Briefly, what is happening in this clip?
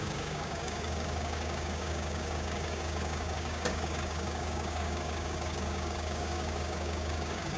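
Diesel engine of a CAT 305E2 mini excavator running steadily as it digs and loads rubble.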